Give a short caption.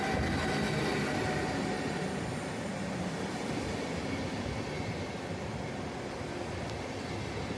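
RegioJet express train, an electric locomotive hauling passenger coaches, rolling past along the platform.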